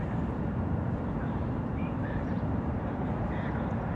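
Diesel-electric freight locomotive running steadily at a standstill, with a few faint high chirps over it.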